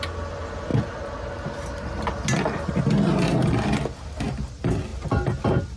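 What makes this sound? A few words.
metal clanking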